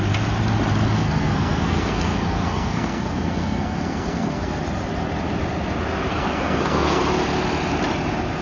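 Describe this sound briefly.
Road traffic: the engines and tyres of a slow-moving queue of cars and motorcycles, a steady mixed hum.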